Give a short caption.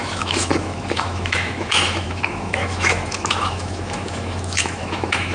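A man biting into and chewing fried chicken close to the microphone: many short, irregular wet smacking clicks of mouth and teeth.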